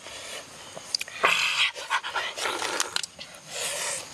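Crab being eaten noisily: meat and juices slurped and sucked from the shell in several loud breathy pulls, with a few sharp clicks of shell between.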